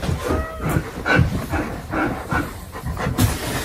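A dog panting faintly, a few short breaths a second.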